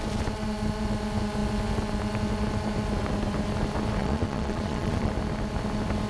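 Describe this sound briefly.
Multirotor drone's motors and propellers buzzing at a steady pitch.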